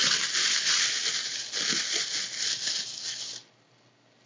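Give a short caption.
Plastic crinkling and rustling as a plastic arm sleeve is handled and pulled on: scattered short rustles.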